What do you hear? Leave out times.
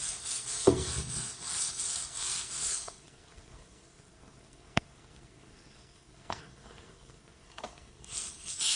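Long-handled stiff grout brush scrubbing the grout lines of a ceramic tile floor in quick, even back-and-forth strokes, in four bouts with short pauses; the last two bouts are the loudest. A few light knocks and clicks fall in the pauses.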